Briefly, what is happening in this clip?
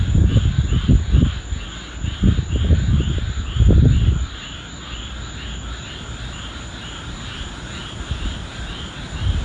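A steady night chorus of calling frogs and insects.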